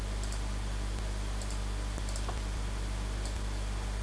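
A few faint, scattered computer mouse clicks, the sound of on-screen chart annotations being drawn, over a steady low electrical hum.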